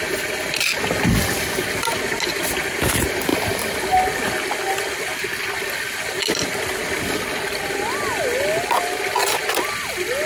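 A screwdriver scraping and knocking in a bedrock crack, a handful of short sharp clicks. In the last few seconds a Minelab GPX 5000 metal detector's tone wavers up and down in pitch as its coil is brought over the spot.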